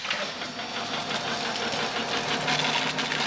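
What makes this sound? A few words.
mixer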